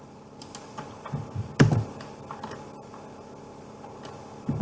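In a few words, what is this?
computer keyboard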